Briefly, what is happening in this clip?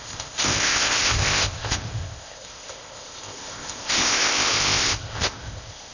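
Vertical rice packing machine cycling.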